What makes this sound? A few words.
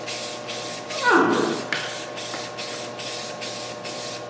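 spray can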